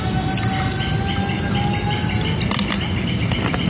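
Steady high-pitched drone of insects, with a couple of faint clicks from a plastic bottle being handled near the end.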